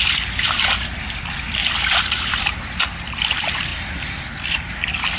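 Bare feet stepping through wet, muddy grass and shallow puddles: soft splashy squelches, roughly one a second, at an uneven pace.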